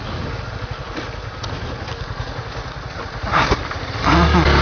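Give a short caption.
Motorcycle engine running at low speed with a rapid low pulsing.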